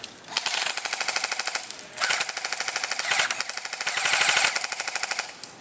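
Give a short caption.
Airsoft rifles firing on full auto.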